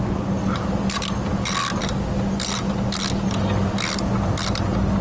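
Socket ratchet snugging down lug nuts on a car wheel: the pawl clicks in short raspy bursts on each back-stroke, about every half second, over a steady low hum.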